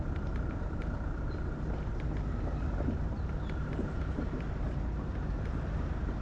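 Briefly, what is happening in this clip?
A vehicle driving along a road: a steady low rumble of engine and tyre noise that holds an even level throughout.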